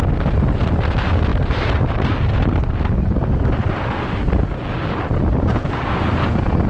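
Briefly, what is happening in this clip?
Wind buffeting the microphone over a Kawasaki Versys 650's parallel-twin engine running at riding speed on a gravel trail.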